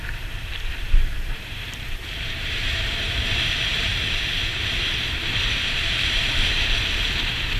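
Snowboard sliding and carving through powder snow: a steady hiss that grows stronger about two and a half seconds in, over a low rumble of wind on the microphone.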